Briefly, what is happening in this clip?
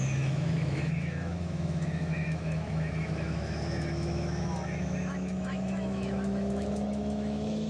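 Diesel pickup trucks in a sled pull, each engine held at high, nearly steady revs under full load.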